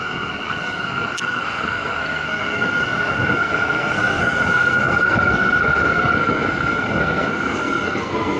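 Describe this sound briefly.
R179 subway train running past on an elevated track.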